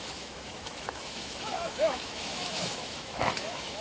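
A beater pushing through brambles and long grass, with the undergrowth rustling and crackling and a few short wordless calls about two seconds in. A sharp crack about three and a half seconds in is the loudest sound.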